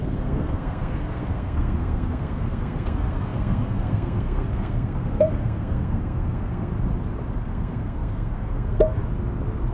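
Steady low rumble of background noise, broken twice by a short, sharp clink with a brief ring, about three and a half seconds apart.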